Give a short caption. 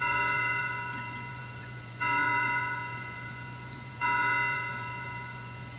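A chiming clock striking the hour.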